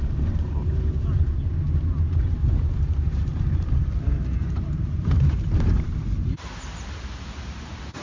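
Steady low rumble of a car driving, heard from inside the cabin. It cuts off abruptly about six and a half seconds in, giving way to quieter outdoor background.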